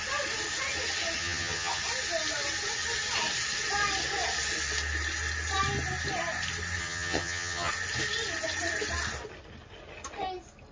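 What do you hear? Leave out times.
Sink tap running steadily.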